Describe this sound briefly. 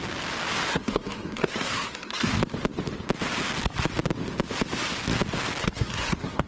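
Fireworks display: aerial shells bursting in a rapid, unbroken volley of bangs over dense crackling.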